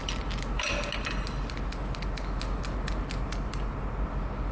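Ratchet on a long wrench handle clicking in quick, irregular succession while a Volvo D13 main bearing cap bolt is angle-tightened through 120 degrees, with one louder creaking click about a second in.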